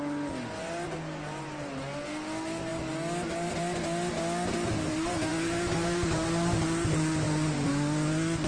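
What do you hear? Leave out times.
Toyota Supra MK4's naturally aspirated 2JZ-GE straight-six held high in the revs while drifting on ice.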